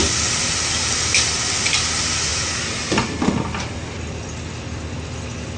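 Onion-tomato masala sizzling in oil in a nonstick saucepan, with a few light clicks. About three and a half seconds in, a glass lid clinks down onto the pan, and the sizzling goes quieter and duller under it.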